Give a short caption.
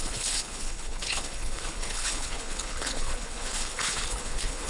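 Freshly lit wood fire of sticks over charcoal crackling, with irregular sharp pops as the kindling catches. A faint insect buzz runs underneath.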